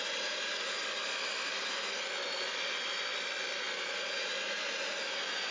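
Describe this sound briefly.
Electric hand mixer running steadily on low speed, its beaters churning boiled potatoes into mash.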